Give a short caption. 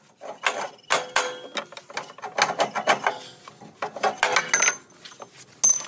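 Steel parts and tools clinking and knocking as a mounting bracket is handled and fitted to the dozer's frame.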